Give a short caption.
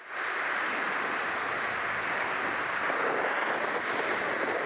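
Snowmaking guns blowing snow: a steady, loud hiss.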